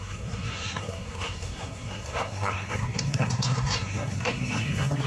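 A husky-type dog eating from a steel bowl, crunching dry kibble mixed with rice: a run of short crisp crunches and clicks that gets busier about halfway in. A low steady hum sits underneath in the second half.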